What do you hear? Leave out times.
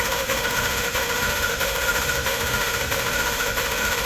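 Ford 6.8-litre V10 cranking on the starter without firing, fuel cut off in clear-flood mode, with a steady, even cranking rhythm. The engine has a misfire on cylinder 10 that the mechanic takes for a loss of compression on one cylinder.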